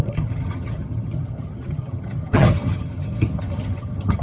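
A cardboard booster box being handled on a tabletop: faint light clicks and rustles, with one dull thump about halfway through.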